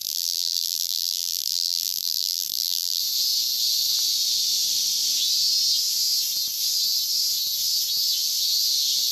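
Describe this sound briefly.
Cicadas singing: a steady, high-pitched buzzing drone that does not break.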